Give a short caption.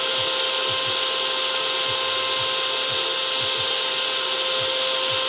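Radio-controlled MiG-15 model jet's turbine running steadily at full throttle: a loud whine in several pitches over a rush of air.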